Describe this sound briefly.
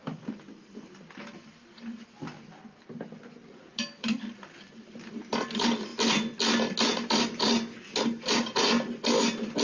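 Hand file rasping on a metal workpiece held in a bench vise, in quick even strokes.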